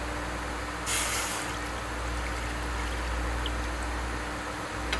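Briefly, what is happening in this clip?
Milk poured from a glass bowl into a pan, over a steady low hum.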